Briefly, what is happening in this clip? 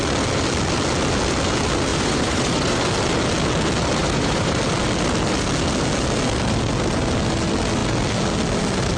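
Long March 2C rocket's four-engine first stage at liftoff and climb-out.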